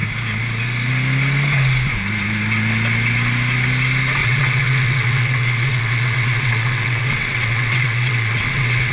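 Mazdaspeed's turbocharged four-cylinder engine heard from inside the cabin, pulling with rising revs, dropping in pitch at an upshift about one and a half seconds in, climbing again, then holding a steady cruise over road noise.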